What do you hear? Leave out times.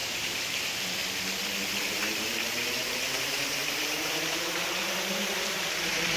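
Busy city road traffic: a steady rush of road noise.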